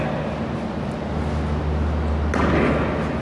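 A thrown tennis ball hits the wall once, a single sharp thud with a short echo from the large hall, about two and a half seconds in.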